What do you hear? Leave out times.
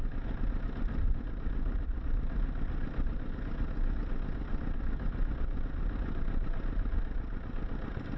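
Two-wheel walking tractor's single-cylinder diesel engine running steadily and loudly under load, driving its wheels in mud while towing a trailer heavy with rice sacks that is bogged down.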